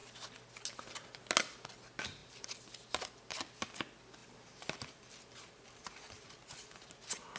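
A hand-held stack of cardboard basketball trading cards being flipped through one card at a time, each card sliding off the stack with a short flick or tick. The ticks come irregularly, the loudest a little under one and a half seconds in.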